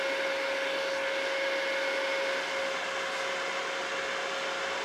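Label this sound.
leaf blower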